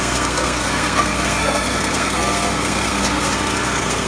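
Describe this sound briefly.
Italegna IGC70 wood chipper's 7 hp petrol engine running steadily at constant speed.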